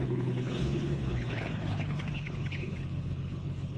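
Nissan S13 drift car's engine idling as it creeps slowly onto a lift, with a steady low note that settles a little lower about a second in.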